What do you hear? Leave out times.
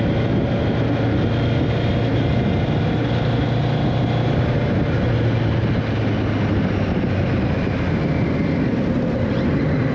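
1983 Kawasaki GPZ1100's inline-four engine running as the bike is ridden, with wind rushing past.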